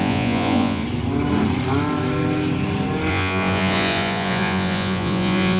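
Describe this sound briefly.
Engines of several stock cars racing round a dirt oval, overlapping, revving with a rising pitch as they accelerate out of the turns.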